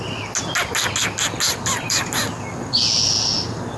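A small bird calling: a quick run of about eight sharp, high chips over two seconds, then one short high buzzy note about three seconds in.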